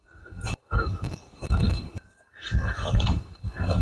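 Dry coconut fronds rustling and scraping in irregular bursts as an armful is carried, with footsteps and low bumps.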